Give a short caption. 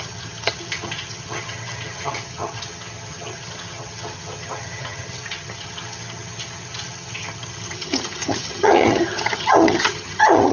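Dogs whimpering and yipping in short, loud, rising-and-falling cries.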